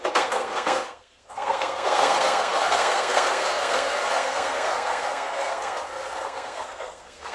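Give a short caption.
Gasoline pouring from a plastic gas can into a Farmall A tractor's fuel tank.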